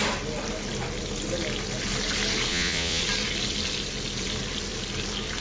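King mackerel (surmai) steaks sizzling in shallow oil on a large flat griddle: a steady hiss that swells a little about two seconds in, over a steady low hum.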